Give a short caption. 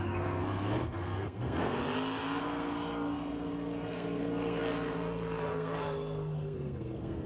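Supercharged, alcohol-fuelled unlimited race boat engine running hard down the course.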